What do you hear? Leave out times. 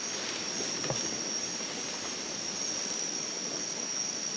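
Steady high-pitched chorus of night insects in tropical rainforest, with a few short knocks scattered through.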